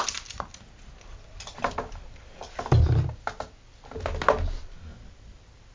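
Small cosmetic containers and other objects being handled and set down on a desk: a string of knocks and clicks, with a few heavier dull thumps around the middle.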